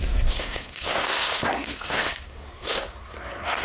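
Dry leaf litter and twigs crunching and rustling underfoot in several short, irregular bouts, with one sharp click about three seconds in.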